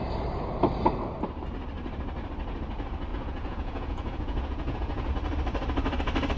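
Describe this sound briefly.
Narrow-gauge steam train hauled by Welsh Pony, a George England 0-4-0 saddle tank, running at a distance with its wheels clicking over rail joints.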